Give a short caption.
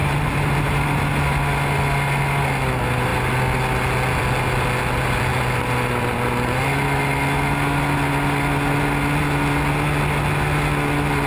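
Radio-controlled model airplane's motor and propeller droning steadily in flight, heard from a camera mounted on the plane, with a constant rush of air.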